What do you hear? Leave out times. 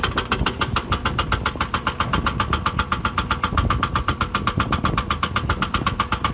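Hydraulic rock breaker on a Hidromek 140 tracked excavator hammering rock, over the excavator's running diesel engine. It starts with scattered sharp knocks.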